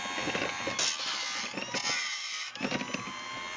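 Homemade cam-driven automatic band saw blade sharpener running, its grinder motor giving a steady whine while it grinds the teeth of a band saw blade. Two louder rasping bursts come about a second and a half and two seconds in.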